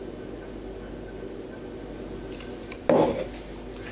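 One sharp knock about two and a half seconds in, with a short ring after it, as the plastic Nutribullet blender cup is set down on the kitchen counter; before it only a faint steady room hum.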